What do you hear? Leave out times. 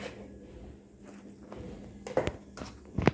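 Kitchen knife cutting through a lemon on a bamboo cutting board, with sharp knocks of the knife against the board.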